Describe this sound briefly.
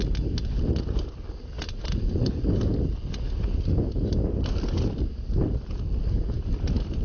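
GT Sanction mountain bike descending a dirt forest trail at speed, heard from a chest-mounted camera: a constant low rumble of tyres rolling over packed dirt and stones, with many small knocks and rattles from the bike over the bumps.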